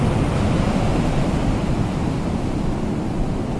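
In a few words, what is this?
ocean waves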